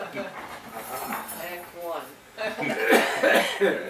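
Indistinct voices of people in the room talking, loudest in the second half.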